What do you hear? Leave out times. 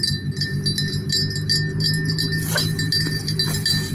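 Wind chimes tinkling with light metallic clinks and long, high ringing tones.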